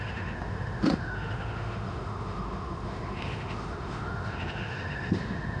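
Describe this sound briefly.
An emergency-vehicle siren wailing.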